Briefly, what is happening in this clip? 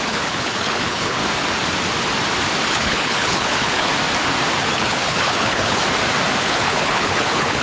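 Steady rush of a rocky river's water tumbling over small cascades and rapids, an even sound with no rise or fall.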